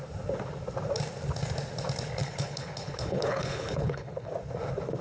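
Footsteps of a person moving quickly over grass, with rumble and rustle from the camera they carry. A run of sharp clicks comes about a second to two and a half seconds in.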